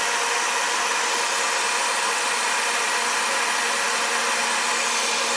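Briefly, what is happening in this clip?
CNC router running while a drag knife cuts cardboard.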